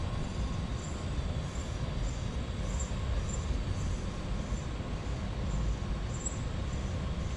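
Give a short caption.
Steady rushing roar of water pouring over a river dam, heaviest in the low rumble.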